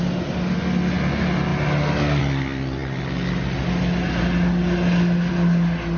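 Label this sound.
turboprop aircraft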